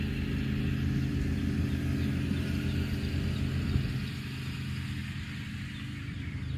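Riding lawn tractor's engine running steadily as it drives slowly across the grass, a little quieter in the middle and picking up again near the end.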